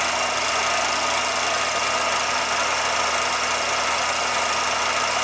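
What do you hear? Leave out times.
16mm film projector running during the transfer of a silent film: a steady mechanical whir with a few fixed tones, at an even level throughout.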